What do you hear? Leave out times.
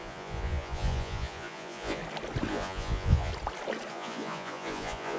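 Hands splashing and scooping in shallow water in a small rock-lined hot spring pool.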